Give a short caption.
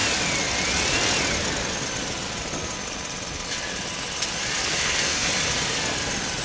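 RC excavator running, with a steady engine-like drone. Its electric motors whine over it, rising and falling in pitch several times as the machine drives and moves its arm.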